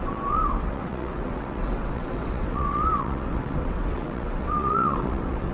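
Asian koel calling: three mellow whistled calls, about two seconds apart, each a held note that lifts slightly and then slides down.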